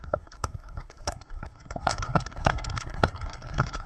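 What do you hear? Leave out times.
Cross-country skis and poles on packed snow.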